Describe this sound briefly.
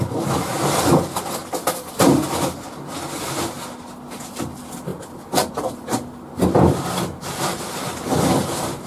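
Irregular knocks, bumps and rubbing, like doors, drawers or cupboards being moved and handled.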